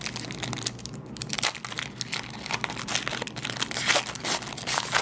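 Foil wrapper of a Panini basketball card pack crinkling and tearing as it is pulled open by hand. The crackling runs on throughout and grows louder about four seconds in.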